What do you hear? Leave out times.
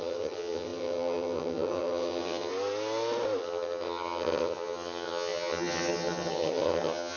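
Wolf Thunder GB08 sports-prototype race car's high-revving engine accelerating up a hillclimb course, its pitch climbing through each gear and dropping back at every upshift.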